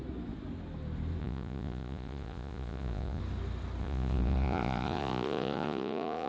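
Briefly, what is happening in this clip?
Audi R8 V10 Plus with a Per4mance aftermarket exhaust.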